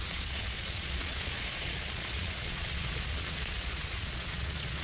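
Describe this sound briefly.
Pork ribs sizzling over heat, a steady hiss.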